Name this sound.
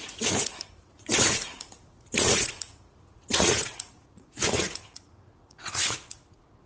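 dog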